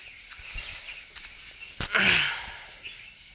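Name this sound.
laughter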